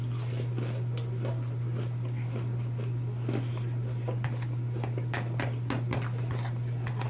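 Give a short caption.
Close-up eating sounds: a person biting and chewing crispy fried chicken.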